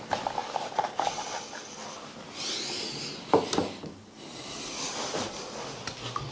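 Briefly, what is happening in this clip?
Handling of plastic shower waste fittings on a table: light clicks, taps and rubbing.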